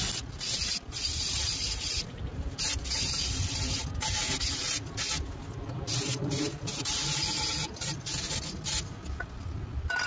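Aerosol cleaner spraying through its straw in short hissing bursts with brief breaks between them, flushing out an engine crankcase.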